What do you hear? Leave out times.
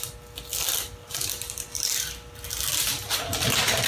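Vinyl decal backing paper and clear transfer tape being peeled and pressed down by hand.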